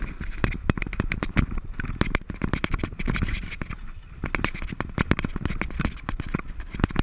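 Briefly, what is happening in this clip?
Mountain bike descending a rocky dirt trail: tyres rolling and crunching over loose stones, with frequent sharp rattles and knocks from the frame, chain and suspension fork over a steady low rumble.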